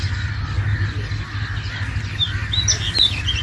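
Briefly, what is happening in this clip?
Outdoor farmland ambience with birds calling.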